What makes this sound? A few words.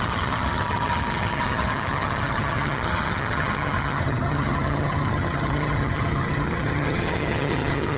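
backhoe engine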